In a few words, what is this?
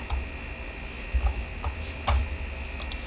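computer mouse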